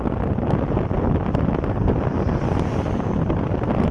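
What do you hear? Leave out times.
Steady wind rush on the microphone of a moving motorcycle, mixed with road and engine noise.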